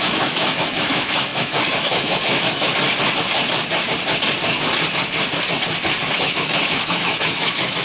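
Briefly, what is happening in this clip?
Steam train running.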